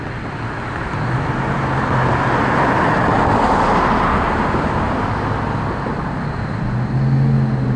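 A car passing by on the street: tyre and engine noise swelling to a peak about halfway through, then fading, with a low engine hum rising again near the end.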